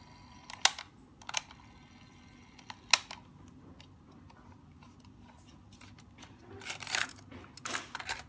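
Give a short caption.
Piano-key transport buttons of an Elpa CTR-300 portable cassette recorder clicking as they are pressed and released.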